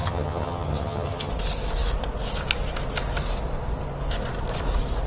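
Sheets of paper being handled and shuffled on a tabletop: light rustling with small scattered ticks and taps, over a low steady hum.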